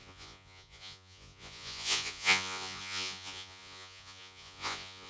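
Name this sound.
corn stalk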